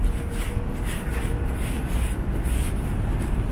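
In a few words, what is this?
footsteps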